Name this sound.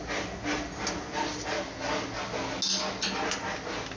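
wrench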